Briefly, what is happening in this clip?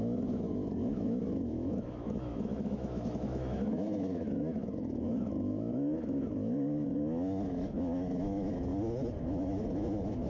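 Yamaha YZ250 two-stroke dirt bike engine heard from on the bike, revving up and down over and over as the throttle is worked across rough ground.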